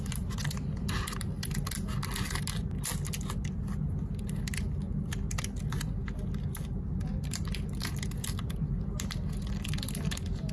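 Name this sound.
crackling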